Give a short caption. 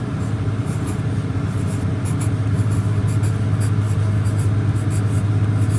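Graphite pencil scratching on notebook paper in quick short strokes as words are written by hand, over a steady low hum.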